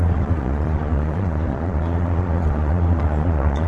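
Steady low background rumble, with a faint click near the end.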